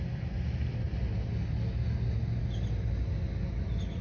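Steady low outdoor rumble by the water, with a few faint, short, high bird chirps about three seconds in and again near the end.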